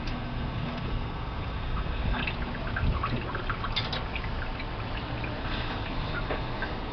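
Distilled water from a plastic squeeze wash bottle running onto a glass slide and dripping into a stainless steel sink: scattered small drips and splashes, with a couple of soft knocks partway through.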